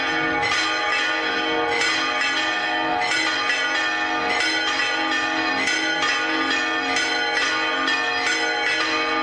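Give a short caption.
Several church bells swinging full circle on their yokes in Spanish volteo style, their clappers striking over and over in a continuous, overlapping peal at a steady loudness. This is the general ringing that calls the village to Mass.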